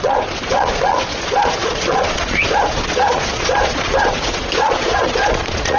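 A dog barking over and over in short, evenly paced barks, about two a second. In the last moment a phone ringtone starts.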